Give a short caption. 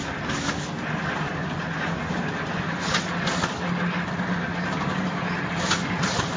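A combined slotter for corrugated carton board running, with a steady low hum and a faint high whine.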